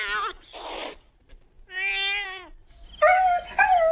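A cat meowing: two separate meows with a short breathy noise between them. A longer, nearly steady wailing call starts about three seconds in.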